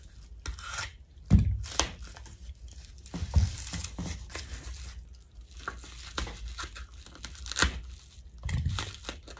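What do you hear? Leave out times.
Cardboard and clear plastic packaging being torn and pulled off a curtain track's splice joints, with repeated ripping and crinkling and a few dull knocks.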